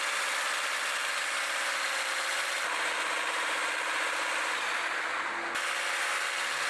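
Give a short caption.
Zanon Karbonium EVO AL K battery olive harvester switched on: the 12 V electric motor in its head buzzes steadily as it shakes the carbon-fibre rods.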